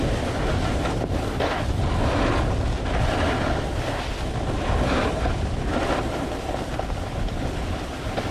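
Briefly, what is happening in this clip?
Wind rushing over a GoPro microphone while a snowboard runs down a groomed slope. The board's edge scrapes and hisses over chopped-up snow, swelling and easing with each turn.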